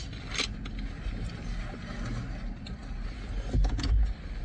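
Steady low hum of a car cabin, with two sharp clicks near the start and two dull thumps near the end.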